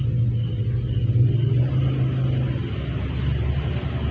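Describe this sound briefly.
A steady low mechanical hum or rumble, like a motor or engine running, with no clear starts or stops.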